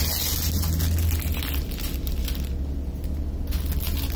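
Small plastic bags of diamond-painting drills crinkling as they are handled and laid down, with a brief quiet pause about two and a half seconds in.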